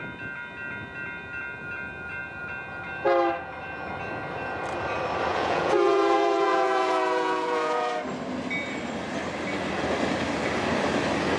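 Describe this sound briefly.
Diesel freight locomotive's multi-chime air horn sounding for a grade crossing.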